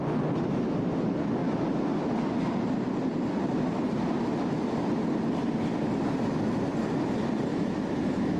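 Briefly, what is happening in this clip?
Diesel locomotive engine running steadily with a deep hum at the platform.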